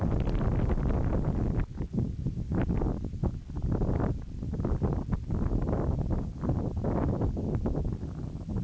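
Wind buffeting the camcorder microphone: a loud, gusty low rumble that swells and dips irregularly.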